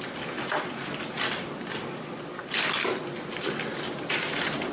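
Rustling and handling of fabric and packaging as a black knit sock boot is unwrapped and pulled out: a few short soft swishes, the loudest about three seconds in.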